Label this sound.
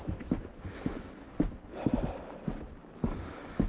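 footsteps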